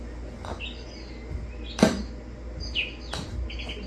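A sharp click about halfway through and a softer one about a second later, as a golf club knocks a ball into place on an artificial-turf hitting mat. Short, high bird-like chirps sound now and then.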